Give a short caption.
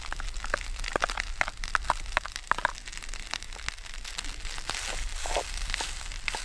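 Rice, chorizo and prawns sizzling in a metal mess tin over a small wood-burning stove, with dense crackling throughout, and a metal spoon scraping and clicking against the tin as the food is stirred.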